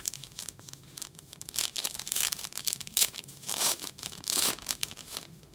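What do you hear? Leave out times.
Foil trading-card pack being crinkled and torn open by hand.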